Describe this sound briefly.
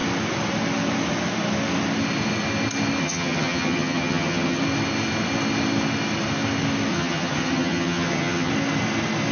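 A Bao Yuan Tong CNC laser cutting machine running.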